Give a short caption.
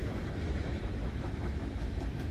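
Freight train cars rolling past: a steady rumble with wheels clicking over rail joints.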